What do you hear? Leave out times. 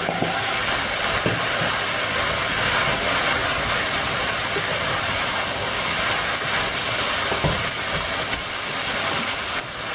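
Onions, garlic and bacon frying in olive oil in a stainless steel pot, sizzling steadily as diced kohlrabi is tipped in and stirred with a wooden spoon.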